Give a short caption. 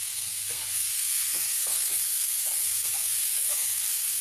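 Chopped tomatoes and onions sizzling in hot oil in a nonstick frying pan.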